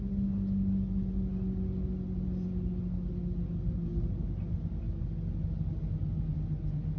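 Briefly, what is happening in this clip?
Shanghai Transrapid maglev train heard from inside the cabin: a steady hum whose pitch slowly falls throughout, over a low rumble, as the train slows.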